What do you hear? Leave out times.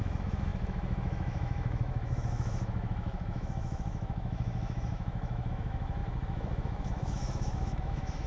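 Yamaha MT-15's single-cylinder engine running at low road speed on a rough, broken road, heard from on the motorcycle.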